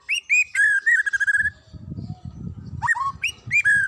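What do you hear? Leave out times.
White-rumped shama (murai batu) singing: two loud whistled phrases of sweeping rising and falling notes, each ending in a rapid trill. A low rumble sounds in the gap between them.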